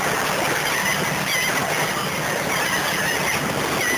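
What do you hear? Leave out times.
Outdoor ambience.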